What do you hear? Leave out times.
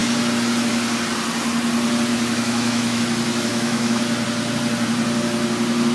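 Steady machinery hum: a constant low drone with a few fixed tones over a broad hiss, unchanging throughout.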